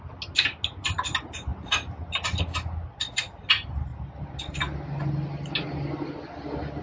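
Light, irregular clicks and taps, several a second for about three seconds and then a few spaced out, as a split gland ring seal is pushed down by hand around the shaft into the packing bore of a Berkeley 12JG jet pump housing. A faint steady hum sets in about halfway through.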